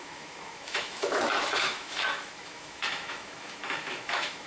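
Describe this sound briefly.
Peregrine × saker hybrid falcon scuffling about on a dresser top by a mirror.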